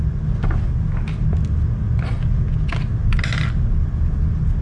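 Colored pencils clicking and tapping against each other and the table as they are picked up and set down: a handful of separate light clicks, over a steady low room hum.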